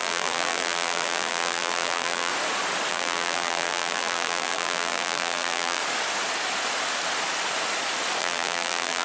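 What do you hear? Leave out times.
Muddy flash-flood water rushing fast and churning over a flooded path and around tree roots: a loud, steady, even rush of turbulent water.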